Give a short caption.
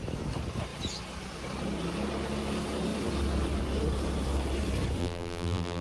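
Motor vehicle engine running steadily.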